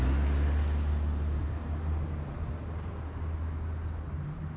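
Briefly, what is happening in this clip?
Street traffic at an intersection.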